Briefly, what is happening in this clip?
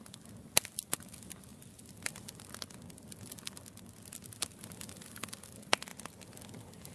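Wood fire crackling: a dense, irregular run of sharp pops and snaps, some much louder than others, over a faint hiss from the burning coals.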